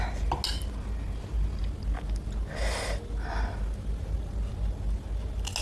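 Close-up sounds of a person eating pani puri: chewing with a few sharp clicks early on and a short noisy burst midway. Near the end comes a cluster of loud, crisp crunches as a puri shell is bitten.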